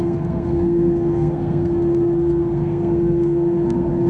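Airbus A321 after landing: a steady, unchanging mechanical drone with one strong constant hum tone.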